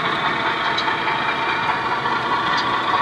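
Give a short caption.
HO-scale model freight train running along the layout: a steady mechanical rumble with a few faint clicks.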